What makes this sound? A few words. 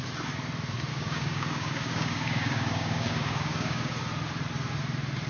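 engine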